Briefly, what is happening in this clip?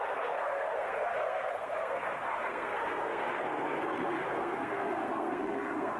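Sukhoi Su-47 Berkut jet fighter in flight, its twin turbofan engines making a steady, unbroken jet noise.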